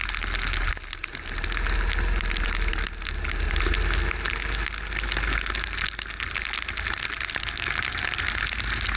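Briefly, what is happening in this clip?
Water spray and wind crackling and buffeting on an onboard camera riding a go-kart at speed on a wet track. The kart's engine rises and falls faintly beneath the noise.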